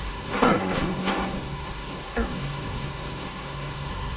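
Wooden spoon stirring chopped onion as it sautés in butter in an aluminium saucepan. It scrapes and knocks against the pan a few times in the first half, over a steady hiss.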